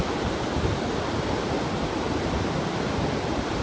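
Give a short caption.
Pacific surf breaking on a flat sandy beach: a steady, even rushing wash, with wind gusting on the microphone in low, irregular rumbles.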